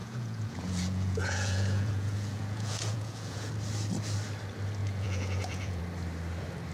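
A low, steady hum that shifts slightly in pitch about half a second in, with a sharp click about two and a half seconds in and a fainter one about a second later.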